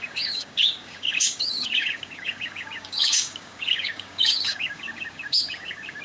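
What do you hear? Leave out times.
Budgerigars chirping.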